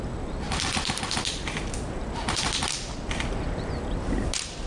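Airsoft rifle fire: two short bursts of rapid clicking shots, then a single sharp shot near the end.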